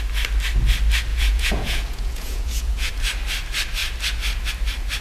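Quick, even scraping strokes, about four or five a second, pausing briefly partway through, as the handlebar switch unit is worked back and forth on the aluminium handlebar. One soft knock comes about one and a half seconds in, over a low steady hum.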